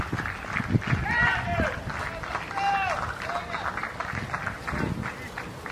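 Men's voices calling out across an outdoor cricket field in short shouts, with a few low thumps in between.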